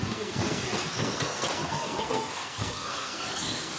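Electric RC stadium trucks racing on a carpet track: the whine of 21.5-turn brushless motors rising and falling with tyre noise, and a few sharp clacks about one to one and a half seconds in.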